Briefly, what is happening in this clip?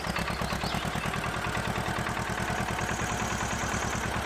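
Birds chirping and tweeting, with a few sharp clicks.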